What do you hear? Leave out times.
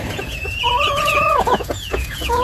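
A flock of chickens clucking and calling.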